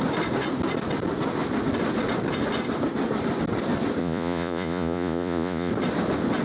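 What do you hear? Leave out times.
Southern Railway S15 class 4-6-0 steam locomotive No. 847 running at speed, heard from its cab: a steady, busy running noise with constant clatter of wheels on the track.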